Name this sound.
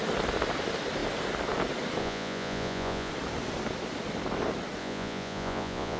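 ocean surf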